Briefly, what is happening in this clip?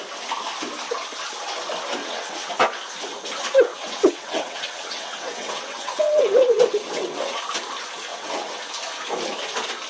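Water running and splashing in a bathtub as a pit bull puppy plays in it, with many small splashes and scrabbles.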